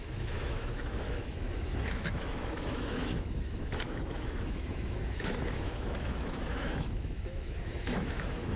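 Heavy wind buffeting the microphone as a mountain bike rolls over a dirt jump line, with the tyres running on packed dirt under it. About four short sharp knocks from the bike come through at intervals of a second or two.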